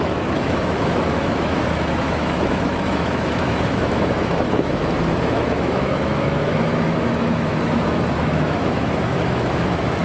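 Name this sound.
engine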